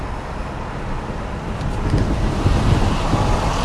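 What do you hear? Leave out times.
Road noise inside a moving car: a steady low rumble of engine and tyres, with scattered light knocks as it rolls over the road surface.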